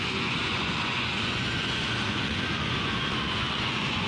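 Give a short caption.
Steady hum of downtown traffic and city noise.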